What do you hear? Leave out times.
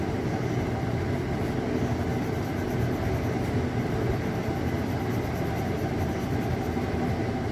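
Steady mechanical hum and hiss with a few constant tones, unchanging throughout.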